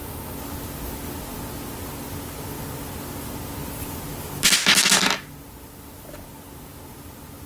Sound effects > Objects / House appliances
Rolling die
Rolling a die on a wooden floor a couple of times. I left some space at the beginning so that people can do noise cancellation
board-game, wooden-floor